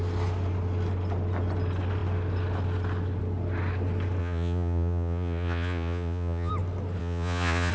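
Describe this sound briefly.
Ski edges scraping and hissing on packed snow as a giant slalom racer carves through the gates.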